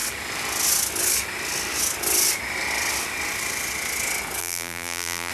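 Soft rubbing noises close to the microphone, a short stroke every half second to a second, over a faint steady room hum.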